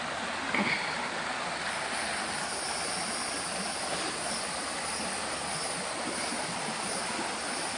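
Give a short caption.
Shallow spring-fed stream running over rocks toward a small waterfall, a steady rush of water that grows gradually louder.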